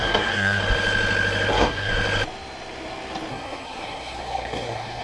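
Wacker Neuson ST31 compact track loader's engine running steadily with a high whine over it, freshly started and warming up after being frozen in. About two and a half seconds in the sound drops suddenly to a quieter engine hum with a few light knocks.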